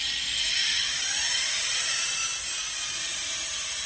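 Sound decoder's simulated GP38-2 diesel prime mover starting up, played through the model locomotive's tiny speaker: a thin, steady engine whir that winds up in pitch about a second in, then settles into a steady idle.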